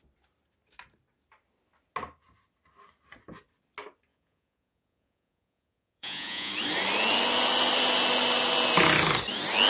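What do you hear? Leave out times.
Electric drill driving screws into steel hinges on plywood.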